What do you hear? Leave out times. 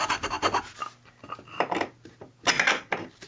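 Round file rasping back and forth in rapid strokes inside a drilled hole in a timber batten, enlarging it so a bolt will go through.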